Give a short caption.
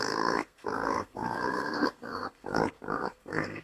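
Pigs squealing in a few high cries.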